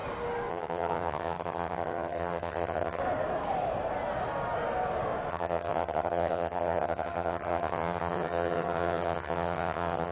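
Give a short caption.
Wrestling crowd shouting and calling out after the match, many voices overlapping at a steady level, with single shouts standing out now and then.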